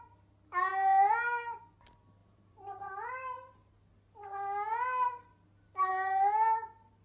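Domestic cat meowing over and over, about six meows each roughly a second long, every one ending with a rise in pitch, at an even pace of about one every second and a half.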